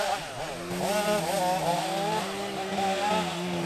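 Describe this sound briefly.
Stihl MS231 two-stroke chainsaw limbing felled pine trunks. The engine revs up and drops back again and again as branches are cut off, with short stretches at a steadier lower speed in between.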